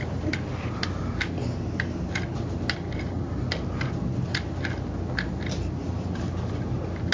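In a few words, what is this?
Allen wrench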